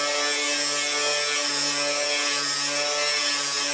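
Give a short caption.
Corded electric sander running steadily against the steel body panels of a car shell, stripping the paint, with a constant motor whine.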